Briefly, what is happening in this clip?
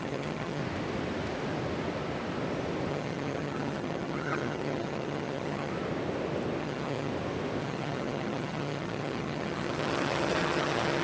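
Ocean surf breaking on a reef shore.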